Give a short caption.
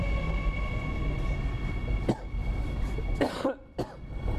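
Subway train braking into a station: a steady low rumble under several electric motor whines that glide slowly down in pitch as it slows.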